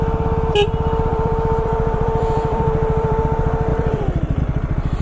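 KTM Duke 200's single-cylinder engine idling steadily, with its radiator cooling fan whirring over it, running because the engine is hot; the fan winds down and stops a little after four seconds in, while the engine keeps idling. A short click about a second in.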